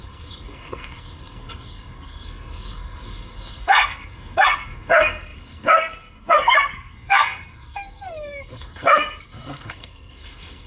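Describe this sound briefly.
Shetland sheepdogs barking during chase play.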